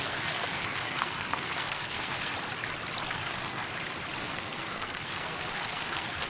Soundscapes > Nature
waves in the bay - 12.25
Small waves lap against the shore of the Los Osos bay in the evening.
estuary, field-recording, water, waves